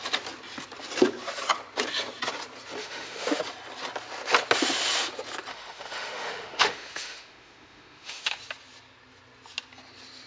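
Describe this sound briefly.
Cardboard box and molded pulp packaging being handled: rustling and scraping in irregular bursts with scattered clicks and knocks, and quieter pauses between.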